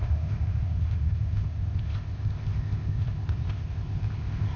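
Old truck's engine running with a steady low rumble just after being started.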